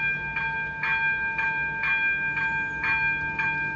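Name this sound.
crossing bell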